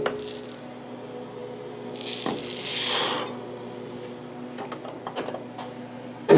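Bronze casting grain poured from a paper tube into the crucible of a vacuum casting machine: a short pattering rattle about two to three seconds in, with light clicks and a sharp metallic knock near the end, over a faint steady hum.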